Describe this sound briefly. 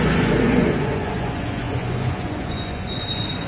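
Street traffic noise.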